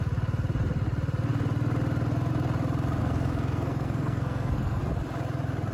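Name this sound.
motorcycle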